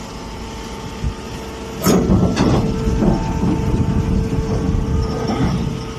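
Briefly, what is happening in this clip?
A bagged straw bale being pulled out of a vertical baler's chamber.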